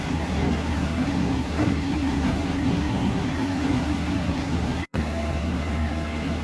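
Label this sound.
machine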